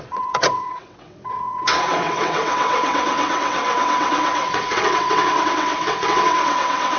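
Starter cranking the Dodge Dakota's 4.7L V8 for about six seconds, then cutting off abruptly; the fuel pump fuse is pulled, so this is the crank-no-start used to bleed off fuel-system pressure. A few clicks come about a second before the cranking, and a steady high warning tone sounds almost throughout.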